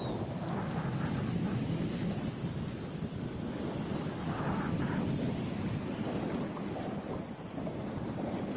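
Wind buffeting the microphone over choppy seawater, with waves splashing underneath.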